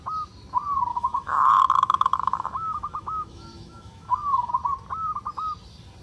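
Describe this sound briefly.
Zebra dove (perkutut) calling: the rapid churring 'kerot' coo of a male in breeding condition, short quick-note phrases repeated over and over.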